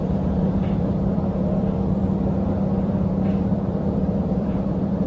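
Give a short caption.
Room tone: a steady low hum under a faint even hiss, with a few soft, faint ticks.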